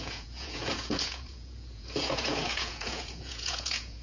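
Crinkling and rustling of packing material in several short spells as hands dig through a shipping box for the next item.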